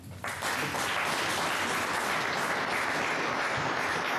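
Audience applauding, starting suddenly about half a second in and holding steady.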